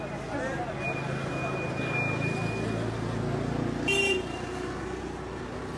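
A vehicle horn gives one short beep about four seconds in, the loudest sound here, over the steady low hum of an engine running nearby.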